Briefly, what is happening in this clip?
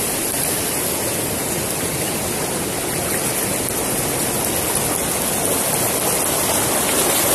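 Fast mountain river rushing over rocks and small rapids, a steady sound of running water.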